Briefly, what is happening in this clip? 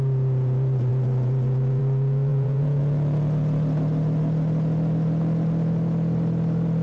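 Motorcycle engine under way, picked up from the rider's own bike.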